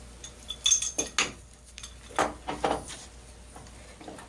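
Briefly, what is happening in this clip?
Irregular knocks, clinks and rattles of wooden and metal parts being handled on a homemade spar lathe while a sanding belt is fitted around the spar; the lathe motor is not running.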